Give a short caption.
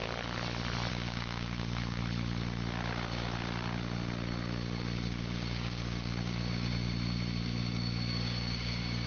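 Radio-controlled scale model helicopter running, heard from a camera on its own fuselage.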